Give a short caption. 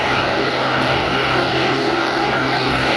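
Diesel tractor engine running steadily under load.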